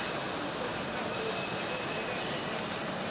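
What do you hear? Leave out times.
Steady industrial din of running machinery on a steel-tube factory floor.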